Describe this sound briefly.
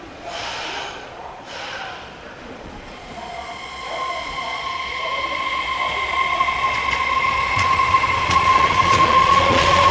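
A Fukuoka City Subway 2000N series train pulling away from a station: the traction motors give off a whine made of several tones that slowly rise in pitch as it accelerates.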